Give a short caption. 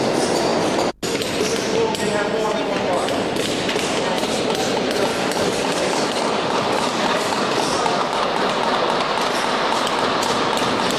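Steady murmur of indistinct voices with light tapping and clinking of hand tools on mosaic stones as workers restore the floor.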